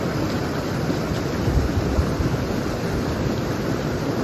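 Steady rushing of a rocky mountain stream.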